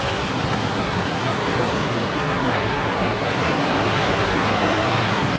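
Steady rushing noise of waves on a beach, building slightly, then cut off abruptly near the end.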